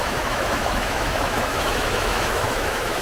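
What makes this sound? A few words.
creek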